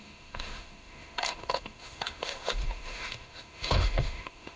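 Scattered small clicks and knocks of hands handling a plastic power inverter and fastening battery-cable terminals onto its screw posts, with one louder knock a little past three and a half seconds in.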